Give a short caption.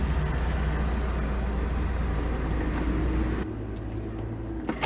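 Engine and road noise inside a moving car's cabin.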